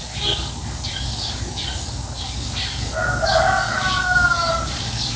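A rooster crowing once, starting about two and a half seconds in and lasting about two seconds, its pitch falling slightly, over a steady low hum.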